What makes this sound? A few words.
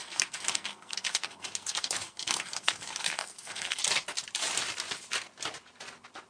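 plastic wrapping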